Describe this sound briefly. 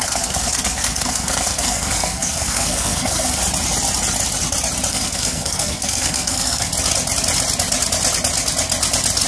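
V8 engine of a custom motorcycle running steadily.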